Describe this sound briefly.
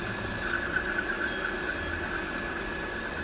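A drill with a twist bit boring through flat steel bar: a steady high motor whine.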